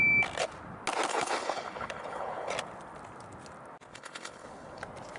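A shot-timer beep, then about a second later three 9mm pistol shots in quick succession from a Shadow Systems DR920, with the echo lingering for over a second afterwards.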